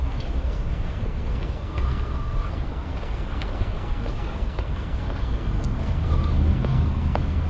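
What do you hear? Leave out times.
Outdoor ambience: a steady low rumble of wind on the microphone and distant city traffic, with scattered footsteps and faint distant voices.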